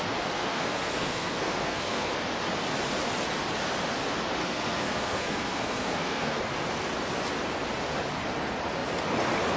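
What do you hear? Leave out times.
Whitewater river rapids.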